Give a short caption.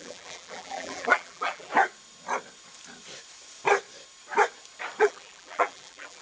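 Shar-Pei dogs barking while they play.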